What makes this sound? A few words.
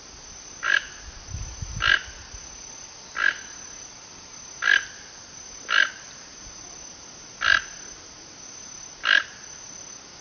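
toucan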